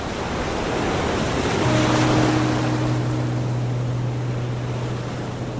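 Ocean surf rushing in, swelling to a peak a little after two seconds in and then easing off. A low steady hum is held underneath from about two seconds in.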